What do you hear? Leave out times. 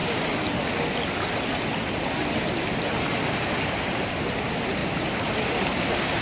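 Steady rushing of the Narayani River in flood, a fast, swollen current of muddy floodwater pouring past.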